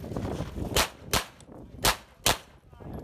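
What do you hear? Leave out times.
Competition gunfire from a shotgun and an AR-15 rifle shooting at steel targets: dozens of sharp shots at irregular spacing, some in quick pairs and triplets, with a low rumble between them.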